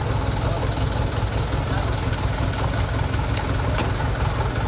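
Truck engine idling with a steady low rumble, with a few faint clicks partway through.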